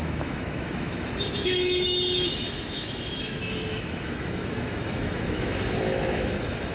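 City street traffic noise: a steady low rumble of vehicles, with a brief pitched tone about one and a half seconds in that is the loudest moment.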